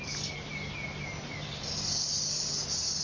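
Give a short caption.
Birds singing.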